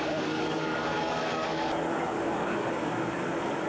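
A steady engine hum that fades after about two and a half seconds, over crowd chatter.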